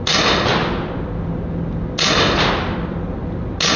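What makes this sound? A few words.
air pistol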